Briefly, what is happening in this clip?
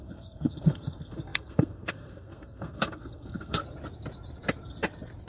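Irregular sharp clicks and light knocks from a car's plastic air filter housing and its cover clips being handled and pressed into place by hand, over a low steady hum.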